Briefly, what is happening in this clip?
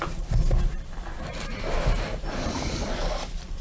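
Gloved hands opening a sealed cardboard trading-card box.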